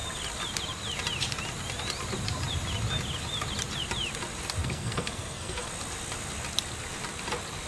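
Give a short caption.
Steady rain pattering on a window pane, with scattered sharp crackles from a wood fire.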